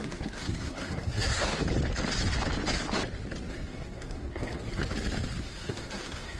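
Mountain bike rolling down a dirt singletrack covered in dry leaves: tyre noise through the leaves and rattle from the bike over the bumps, with wind rushing past the microphone. The leaf noise grows louder from about one and a half to three seconds in.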